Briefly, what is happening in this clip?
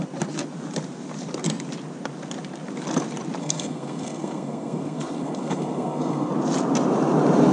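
Knocks and clatter of a tipped-over, loaded recumbent trike being lifted and set back on its wheels.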